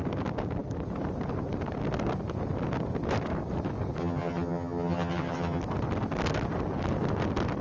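Storm wind blowing hard across the microphone: a steady, heavy rush with frequent crackles.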